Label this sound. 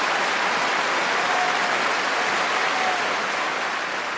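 applause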